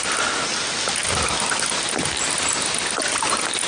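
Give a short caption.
Water splashing and lapping around a small inflatable boat, with scattered light clicks throughout.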